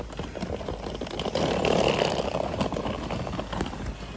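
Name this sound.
suitcase wheels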